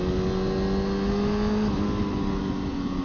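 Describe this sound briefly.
2003 Honda CB600F Hornet's inline-four with a Mivv X-Cone aftermarket exhaust, pulling hard through the gears. The pitch climbs, drops sharply at each gear change and climbs again, several times over, with wind noise underneath.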